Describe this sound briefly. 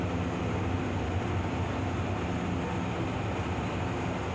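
MTR Island Line M-Train electric multiple unit running, heard on board: a continuous rumble of wheels and running gear.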